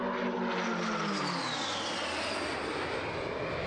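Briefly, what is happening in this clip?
Gloster Meteor jet flying past, loud and close.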